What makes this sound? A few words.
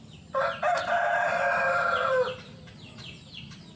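rooster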